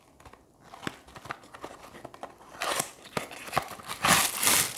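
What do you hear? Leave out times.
Small clear plastic component bags crinkling as they are handled and one is pulled open.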